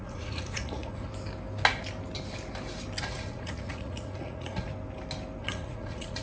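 Small scattered clicks and taps of eating by hand from a metal plate: chewing, and fingertips mixing and scraping rice against the metal, with one sharper click about one and a half seconds in. A steady low hum runs underneath.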